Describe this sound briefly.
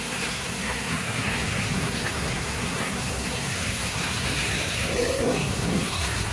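Steady running, trickling water.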